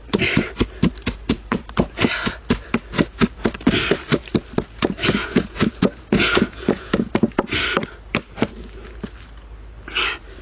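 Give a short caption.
Stone pestle pounding red chilies in a stone mortar.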